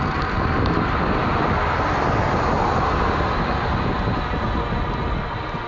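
Wind buffeting the microphone of a moving bicycle, with a car overtaking: its tyre and engine noise swells to a peak a couple of seconds in and then fades as it pulls away. A faint steady whine runs underneath, from the geared electric hub motor pulling the bike uphill.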